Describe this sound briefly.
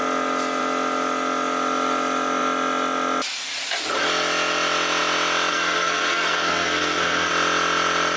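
Air spray gun hissing in bursts as the trigger is pulled and released, spraying primer.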